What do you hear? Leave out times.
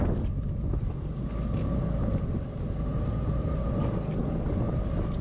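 Jet ski engine running steadily at low speed, a constant hum with a steady higher tone over a low rumble of wind and water.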